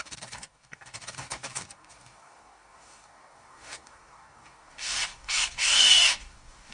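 Cordless drill boring into the top of a wooden post for a dowel: a run of the motor whine about four and a half to six seconds in, the loudest sound, then short bursts and another run starting just before the end with the pitch dropping as the bit bites.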